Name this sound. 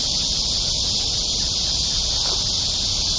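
insects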